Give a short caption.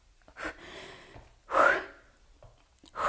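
A woman breathing hard from the exertion of a core exercise.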